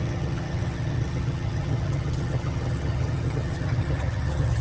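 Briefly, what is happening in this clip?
Semi truck's diesel engine idling steadily with an even, fast pulse.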